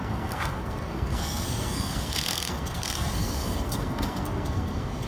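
Metal hand-tool work on railway track: a wavering high scrape, then short rasping, ratchet-like bursts about one and a half to two and a half seconds in. A steady low rumble runs underneath.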